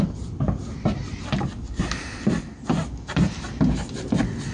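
Soft, irregular knocks and scuffs of shoes against the wooden planks of a climbing tower as an abseiler walks backwards down the wall, about two or three steps a second.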